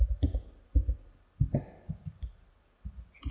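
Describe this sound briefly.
Computer keyboard being typed on: a dozen or so irregularly spaced keystroke clicks, each with a low thud beneath it, as number keys, Tab and Enter are pressed.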